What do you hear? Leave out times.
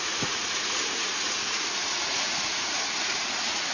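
Steady rushing of river water spilling over a low concrete weir and churning into foam below it. A few brief low thumps.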